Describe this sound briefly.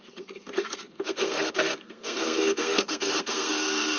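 Cordless drill boring dowel holes through a dowel jig into the edge of a pine pallet board. The motor whines and the bit grinds through the wood in short bursts.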